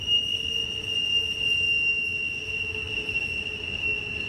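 Intermodal container well cars rolling past on a tight curve, their wheel flanges squealing in one steady high-pitched tone over a low rumble of wheels on rail.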